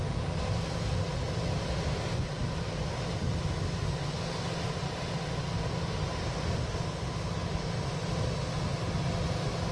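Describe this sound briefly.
Bombardier Global Express business jet standing with its engines idling: a steady drone with a few held tones over a low rumble.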